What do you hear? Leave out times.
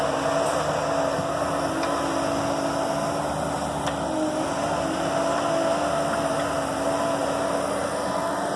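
Bobcat E45 mini excavator's diesel engine and hydraulics running steadily under load as the bucket works dirt.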